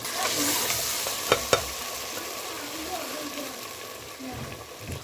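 Potatoes and aubergine frying in oil in a pot, sizzling while a spoon stirs them, with two quick knocks of the spoon against the pot a little over a second in.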